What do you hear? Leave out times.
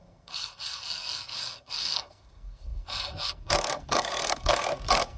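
Cordless drill driving screws into pressure-treated lumber.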